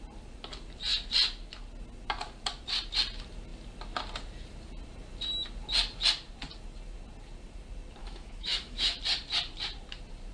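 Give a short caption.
Cordless drill driving screws down into a wooden banjo rim in many short bursts, one after another, tightening the screws until the rim closes fully on the head.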